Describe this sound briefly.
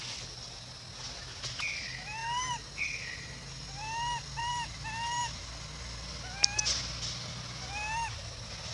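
Infant long-tailed macaque calling: short cries that rise and fall in pitch, in quick runs of two to four, again and again.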